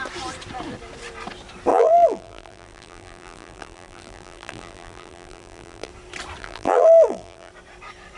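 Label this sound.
dog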